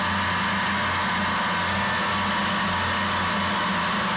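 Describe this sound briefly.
Tesla-type bladeless disc pump (5 discs, 20 mm gaps) and its 18.5 kW electric drive running steadily at about 2,650 rpm. It gives a loud, constant hum with a higher whine over a rushing noise.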